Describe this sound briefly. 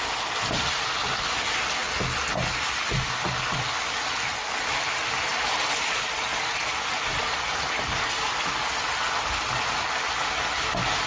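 Chicken pieces frying in their own fat and oil in a nonstick pan: a steady sizzle. A wooden spatula stirs them, knocking sharply against the pan a few times.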